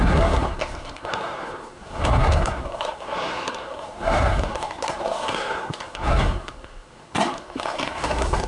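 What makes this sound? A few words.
paper rustling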